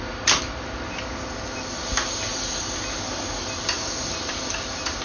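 A few sharp, separate clicks and taps of a hand tool and metal parts being worked on a replica Smart Gun, the loudest about half a second in, the others spaced a second or two apart.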